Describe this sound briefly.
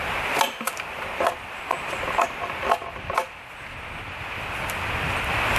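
Hatchet chopping into a wooden pole.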